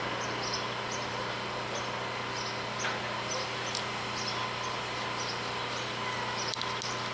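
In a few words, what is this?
machinery hum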